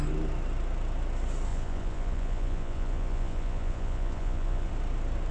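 Steady low rumble of a car engine idling, heard from inside the cabin.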